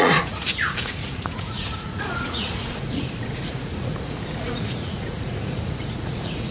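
A rooster gives one loud, harsh squawk about half a second long as it is held, then quiet outdoor ambience with a few faint bird chirps.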